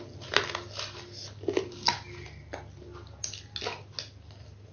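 Close-up chewing of chatpate, a crunchy spiced puffed-rice snack: about nine irregular crisp crunches, fading near the end.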